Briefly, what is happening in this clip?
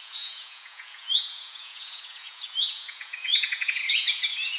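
European robin singing.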